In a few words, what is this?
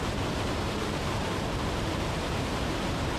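waterfall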